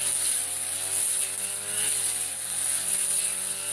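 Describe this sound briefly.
Backpack brush cutter's small engine running under load as it cuts thick grass.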